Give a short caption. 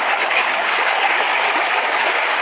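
Shallow stream running fast over rocks: a steady, unchanging rush and splash of water.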